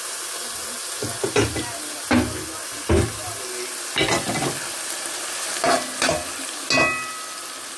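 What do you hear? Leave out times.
Thick tomato and onion stew sizzling in a metal pot while a metal spoon stirs it. The spoon scrapes and knocks against the pot in irregular sharp clicks over a steady frying hiss.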